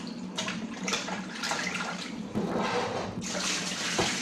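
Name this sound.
tap water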